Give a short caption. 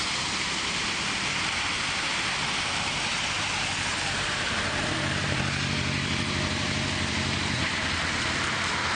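LiAZ-677M city bus's ZIL V8 petrol engine running close by, a loud low engine note.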